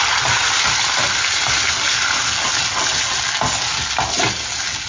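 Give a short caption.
Spoon stirring and scraping rice-flour batter in a steel kadai as it cooks and thickens into dough, over a steady hiss.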